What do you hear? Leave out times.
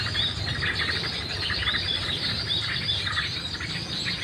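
Many quick bird chirps over a steady high-pitched drone of insects.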